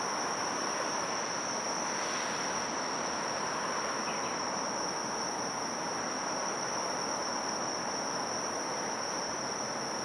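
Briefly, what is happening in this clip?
Insects chirring in a steady, continuous high-pitched drone.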